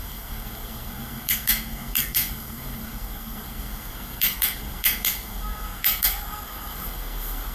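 Tail clicky switch of a Convoy M26C flashlight pressed and released five times, each press a sharp pair of clicks about a fifth of a second apart, switching the light on and off.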